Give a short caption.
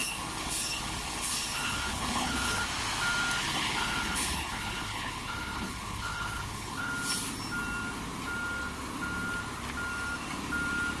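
Front-discharge concrete mixer truck running.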